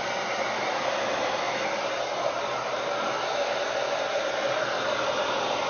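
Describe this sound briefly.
Handheld electric hair dryer running steadily.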